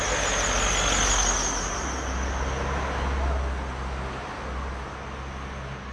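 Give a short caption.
Street traffic noise: a steady low rumble of vehicles with a wavering high whine.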